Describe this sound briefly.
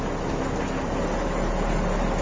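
Semi-truck tractor's diesel engine running steadily as it reverses under a trailer to couple.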